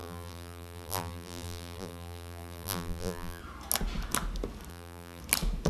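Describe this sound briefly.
Homemade slime being stretched and kneaded by hand on a tabletop: many irregular sticky clicks, pops and squelches as it is pulled and pressed.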